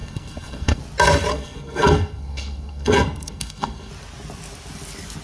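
Cookware clatter: a handful of sharp metal clanks, some with a brief ring, between about a half and three and a half seconds in, as a spatula and an aluminium lid knock against a non-stick wok of fried rice.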